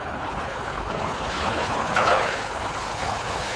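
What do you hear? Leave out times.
Jet airliner engines running at taxi power: a steady whine with two held tones over a rushing noise.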